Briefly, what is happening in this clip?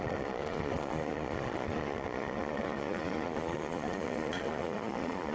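Steady outdoor street noise, mostly a low rumble, with a few faint ticks.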